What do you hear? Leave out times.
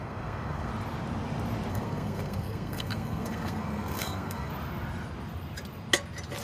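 Devil Forge propane melting furnace's burner running steadily.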